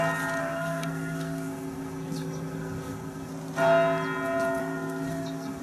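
A large Orthodox church bell tolled slowly, struck twice about four seconds apart. Each stroke rings on in a long humming tone that carries under the next.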